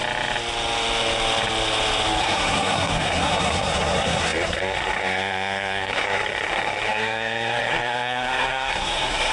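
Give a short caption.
Two-stroke moped engine under way, its buzzing revs climbing, dropping off sharply and climbing again several times as the rider accelerates and eases off.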